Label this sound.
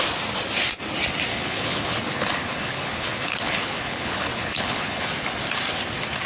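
plant stems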